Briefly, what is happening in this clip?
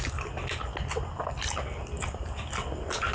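Close-miked chewing and biting of grilled barbecue meat, with wet mouth smacks and small crackly clicks at irregular intervals.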